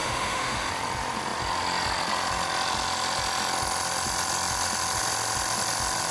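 Small portable 12-volt tyre-inflator compressor running steadily with a fast, even pulse, pumping air into a tyre through a hose on the valve stem.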